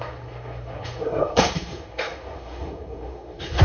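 Scattered knocks and clunks of someone rummaging for tools off camera, ending in one sharp bang near the end.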